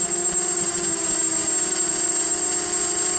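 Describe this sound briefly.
Diatone Blade 250 quadcopter in flight: its four brushless motors and propellers whine loudly and steadily, the pitch drifting gently with the throttle, heard close up through the onboard Mobius camera's microphone. A thin, steady high-pitched tone sits above the motor whine.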